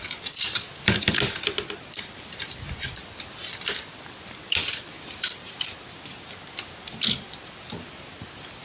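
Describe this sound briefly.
Scattered small clicks, taps and scrapes of a screwdriver and hard plastic and metal laptop parts being handled during netbook disassembly.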